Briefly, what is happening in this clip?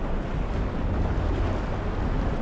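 Wind buffeting the microphone over waves washing and foaming against the rocks: a steady rushing noise, heaviest in the low rumble.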